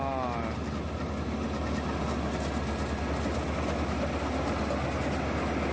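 Tractor-type rice-straw rolling baler (Phan Tấn PT.CR57.1) running steadily as it drives over the stubble, its engine humming low under a dense clatter from the straw pickup.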